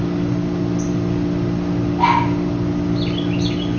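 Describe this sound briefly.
Backyard birds calling.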